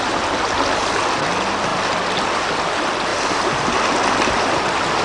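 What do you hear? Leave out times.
River rapids on a whitewater slalom course, rushing steadily.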